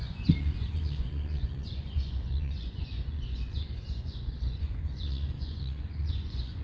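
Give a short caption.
Birds chirping and singing in a dense, continuous chorus of short high calls, over a steady low rumble.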